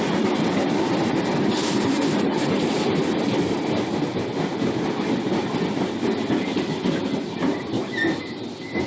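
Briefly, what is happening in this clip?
Class 313 electric multiple unit running into the station and slowing: a rumble with wheels clicking over rail joints, fading as it slows.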